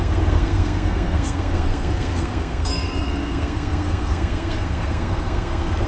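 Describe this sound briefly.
Interior running noise of a MAN Lion's City articulated city bus with a biogas engine, heard from the front of the cabin: a steady low rumble of engine and road.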